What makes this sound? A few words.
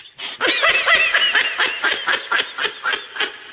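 laughter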